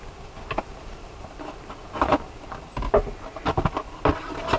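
Irregular light clicks and taps, a few over several seconds: small handling noises.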